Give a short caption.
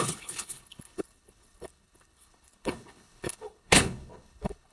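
Wet towels being moved about by hand in an Indesit washing machine's drum, with water sloshing and dripping.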